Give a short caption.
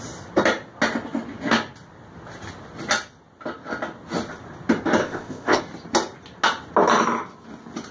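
Metal clinks, knocks and scrapes of a hand tool working the burner mounting screws on a steel propane forge shell, loosening them so the burners can come off.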